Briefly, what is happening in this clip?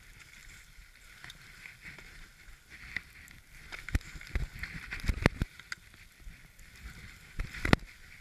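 Skis swishing and hissing through deep powder snow, with wind rumble on the microphone, broken by several sharp knocks.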